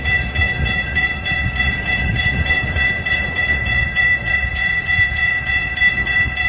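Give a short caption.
Freight train of autorack cars rolling slowly past with a low rumble and a couple of sharp clunks, while a grade-crossing bell rings in a fast, even rhythm.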